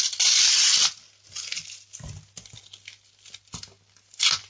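Clear plastic packaging crinkling and rustling as it is handled, loudest for about half a second near the start, then lighter scattered rustles with a couple of soft knocks.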